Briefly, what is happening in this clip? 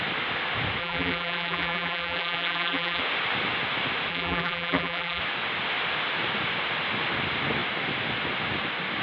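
Passenger train coaches rolling past at speed: a steady rushing noise of wheels on rail and moving air, with wind gusting on the microphone.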